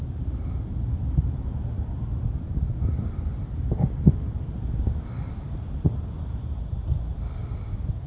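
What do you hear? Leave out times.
Steady low outdoor background rumble, with a few faint clicks and knocks scattered through it.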